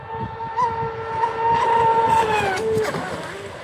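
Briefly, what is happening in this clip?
Brushless electric motor of an RC speed boat (Pro Boat Supersonic Wake 48, TP4090 730kv motor) whining at high speed.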